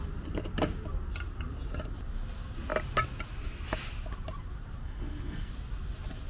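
Scattered light clicks and taps of plastic on plastic as a clear-lens turn signal housing is handled and pressed into a painted plastic Jeep Wrangler JK grill.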